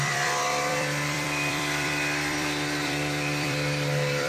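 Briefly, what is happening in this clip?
Honda RS150R single-cylinder four-stroke engine with an open V1 air filter and a CJ EZOS 28 mm carburettor, running under load on a dyno.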